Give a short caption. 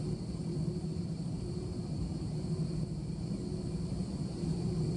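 Airbus A320-214's CFM56 jet engines running steadily at low thrust while the aircraft taxis, heard inside the passenger cabin: a steady low hum with a high engine whine above it.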